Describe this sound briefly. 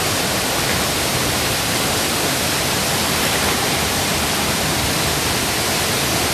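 Waterfall pouring steadily: a constant, even rush of falling water with no breaks.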